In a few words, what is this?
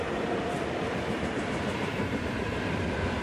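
train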